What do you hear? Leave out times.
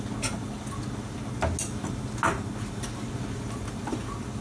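Metal kitchen tongs clicking and clinking against a clear plastic container as hard-boiled eggs are lifted into cold water. The clicks are scattered and light.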